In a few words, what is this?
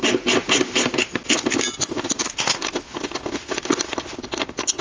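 power tool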